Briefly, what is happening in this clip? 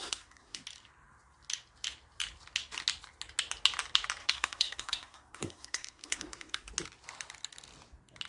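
Aerosol spray paint can being shaken, its mixing ball rattling in fast runs of clicks with short pauses between them.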